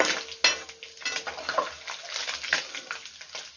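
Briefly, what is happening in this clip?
Metal spatula scraping and clinking in a kadai of hot oil and against a steel plate as fried small fish are lifted out, with the oil sizzling.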